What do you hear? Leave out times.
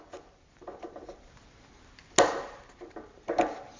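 Handheld gas torch flame burning steadily while it heats a small metal ring held in the flame.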